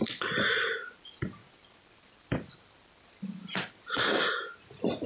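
Handling noise from a phone held in the hand: a handful of scattered light clicks and knocks, with two brief rustles.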